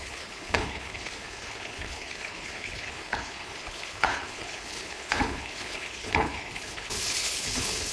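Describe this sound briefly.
Crumbled mawa (khoya) sizzling as it is roasted in a hot pan and stirred with a wooden spatula, with occasional knocks of the spatula against the pan.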